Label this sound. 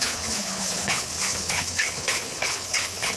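wok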